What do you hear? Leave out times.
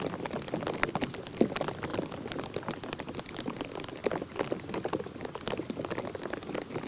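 Rain falling steadily: a dense patter of drops that never pauses.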